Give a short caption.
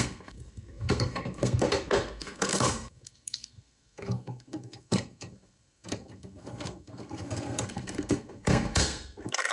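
Lego Technic plastic beams and pins clicked and pressed together by hand.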